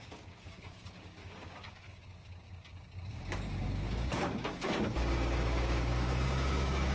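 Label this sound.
diesel engine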